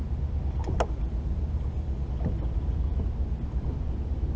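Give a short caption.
Bass boat sitting on the water.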